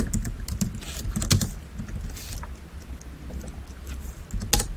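Typing on a computer keyboard: soft, irregular key clicks, with one louder keystroke near the end.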